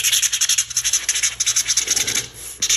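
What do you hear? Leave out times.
Black felt-tip marker scribbling on corrugated cardboard in rapid back-and-forth strokes, filling in a dark area.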